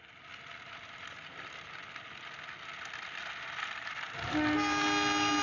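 A train's rolling rumble growing steadily louder, then a train horn sounding several tones at once about four and a half seconds in and held.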